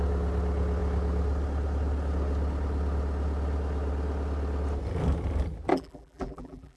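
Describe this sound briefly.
Engine running steadily at a constant speed.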